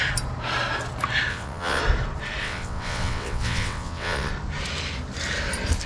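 Rock climber breathing hard and rhythmically with effort, short breaths in and out following one another about every half second to second, over a steady low rumble.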